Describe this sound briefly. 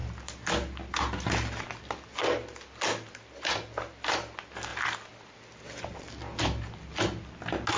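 Thick white slime, clear slime mixed with store-bought slime, being stretched and kneaded by hand, giving irregular sharp clicking pops as air pockets in it burst.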